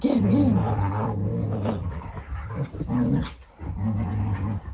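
Two English springer spaniels play-wrestling, with low play growls: one long rumbling growl in the first two seconds, then shorter ones about three and four seconds in.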